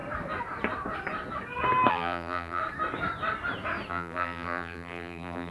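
Chickens clucking in a steady run of short calls, with one louder call about one and a half seconds in.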